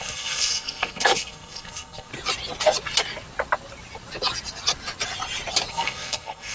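Hand work on a pickup's door parts: scattered light clicks and rubbing, with one sharp click a little under one and a half seconds in.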